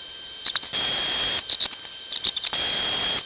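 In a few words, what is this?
lathe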